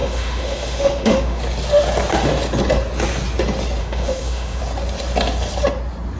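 Red plastic cups being slid and shuffled around on a glass tabletop, with irregular light knocks and scrapes as they bump the glass and each other.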